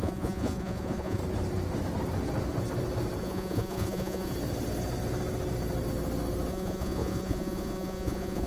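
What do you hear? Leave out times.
Volvo diesel engine of a McCloskey J35 tracked jaw crusher running steadily, with a constant whine over the low engine rumble.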